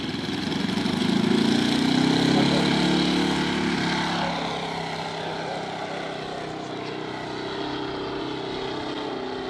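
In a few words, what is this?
model aircraft engine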